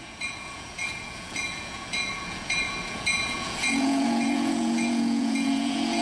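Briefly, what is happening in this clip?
QJ-class 2-10-2 steam locomotive sounding its whistle for a grade crossing.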